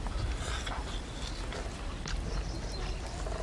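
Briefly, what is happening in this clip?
Pork offal grilling on a wire grate over wood embers, with scattered sharp crackles and pops from sizzling fat and snapping embers.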